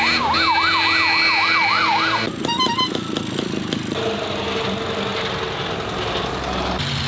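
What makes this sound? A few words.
vintage car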